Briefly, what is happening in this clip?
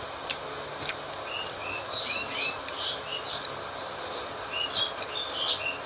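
Small birds chirping in quick clusters of short high notes, over clicks and smacks of chewing close to the microphone.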